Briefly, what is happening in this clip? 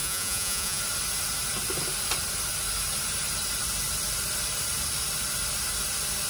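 Loud air conditioning in a Scania OmniExpress coach, blowing with a steady hiss over a low rumble from the bus.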